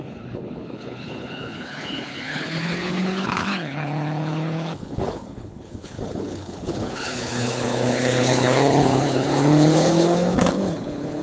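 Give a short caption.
Lancia Delta HF Integrale Evoluzione rally car's turbocharged four-cylinder engine revving hard, its pitch climbing and dropping through gear changes as it accelerates and brakes through hairpin bends.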